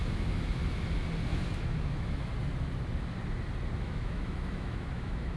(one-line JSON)
{"title": "中興公園, Xinyi Dist., Taipei City - Thunder sound", "date": "2015-07-23 13:26:00", "description": "in the Park, Thunder sound", "latitude": "25.03", "longitude": "121.56", "altitude": "17", "timezone": "Asia/Taipei"}